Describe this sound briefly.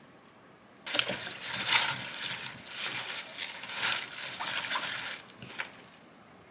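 Gloved hands tossing and mixing small green onions and king oyster mushrooms with thick red kimchi seasoning paste in a glass bowl: wet squishing and rustling.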